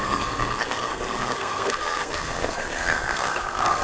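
Spyker walk-behind broadcast spreader being pushed across a lawn while it spreads granular humate, its gears and spinner giving a steady whine over faint ticking, a little louder near the end.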